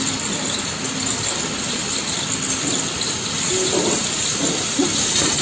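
Steady hiss of the ampoule sealing machine's gas-and-oxygen burner flames, jetting as the oxygen and gas flows are tuned. That jetting sound is the sign the operator listens for to know the flame is set right.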